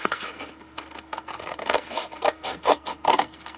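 Thin cardboard snack box being handled and worked open by hand: irregular short scratching and rustling of the cardboard, busier in the second half.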